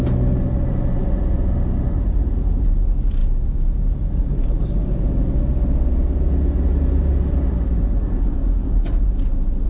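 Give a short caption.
A car driving, heard from the dash camera: a steady low rumble of engine and road noise, its engine note shifting in pitch now and then.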